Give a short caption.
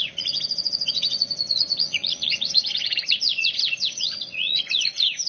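Domestic canaries singing continuously: long rolling phrases of rapid trills and sweeping chirps, with a few held whistled notes.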